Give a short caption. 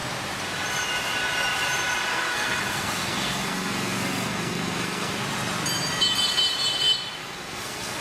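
Dense motorbike and scooter traffic with a few cars, a continuous engine hum.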